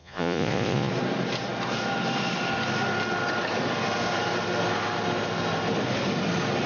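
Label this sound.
factory machinery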